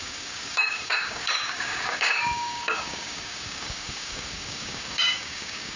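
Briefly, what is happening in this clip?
Ceramic bowls and dishes clinking and knocking as they are set down and handled.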